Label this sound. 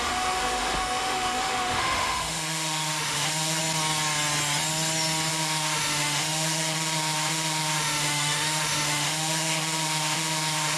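circular saw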